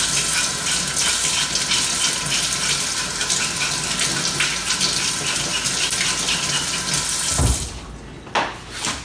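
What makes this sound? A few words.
water tap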